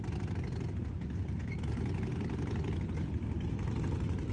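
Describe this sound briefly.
Loud motorcycle engines running and revving, the pitch sweeping up and falling away several times.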